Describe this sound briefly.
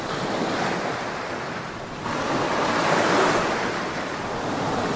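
Water from a hose running into a Concrete Genie floor grinder's water tank.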